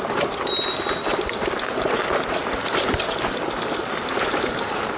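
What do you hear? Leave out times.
The knobby tyre of a Veteran Lynx electric unicycle rolling slowly uphill over dry dirt and grass, a steady low rustle with a few light knocks.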